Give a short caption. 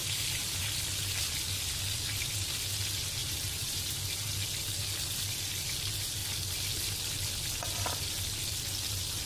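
Egg omelette sizzling in a nonstick frying pan, with a couple of sharp clicks of a spatula against the pan.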